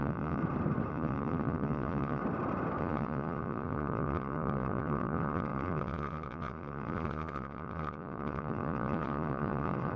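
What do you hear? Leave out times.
Loud, steady wind rush and road noise on the microphone of a camera mounted on a road bike moving at speed.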